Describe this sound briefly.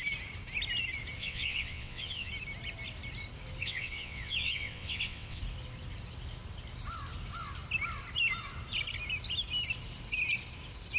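Outdoor nature ambience: insects chirping in a fast, even pulse, with many short, sweeping chirping calls over a low rumble.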